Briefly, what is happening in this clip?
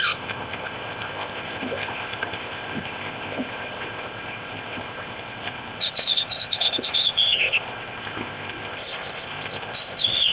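Small birds chirping over a steady hiss.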